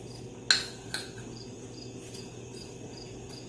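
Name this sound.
cricket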